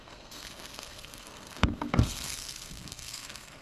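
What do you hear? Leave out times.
Food hissing in a pan as a utensil stirs it, in two bouts of sizzling.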